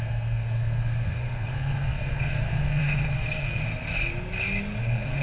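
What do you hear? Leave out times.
Car engine running hard.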